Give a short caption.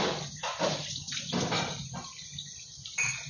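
Water splashing and pouring in irregular spurts.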